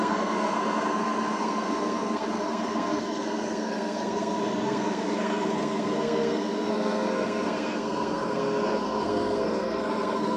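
Simulated diesel truck engine sound from an RC scale truck's sound module (Das Mikro TBS Mini), played through the model's small onboard speakers. It runs steadily, and its low note shifts slightly a few times.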